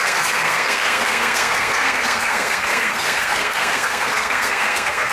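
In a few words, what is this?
audience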